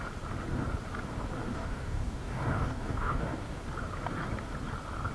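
Water lapping against the hull of a plastic fishing kayak on open water, with wind rumbling on the microphone.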